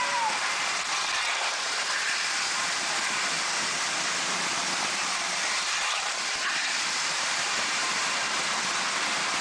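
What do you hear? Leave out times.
Toy electric trains running on tinplate O gauge track, heard from the camera riding on the American Flyer locomotive: a steady rattle of its motor and wheels on the rails.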